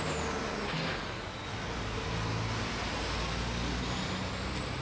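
Heavy machinery engine running steadily, its pitch shifting up and down, with a single sharp knock about a second in.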